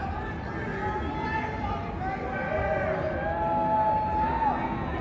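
Voices of a crowd talking, with one voice held on a long note about three and a half seconds in that drops away at its end.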